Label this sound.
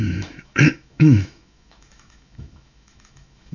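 voice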